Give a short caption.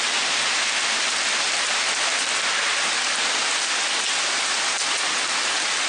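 Heavy thunderstorm downpour: steady rain pattering on surfaces.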